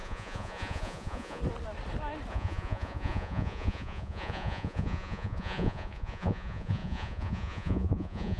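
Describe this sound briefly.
Hoofbeats and movement of a ridden horse, with a heavy rumble on the microphone and voices in the background.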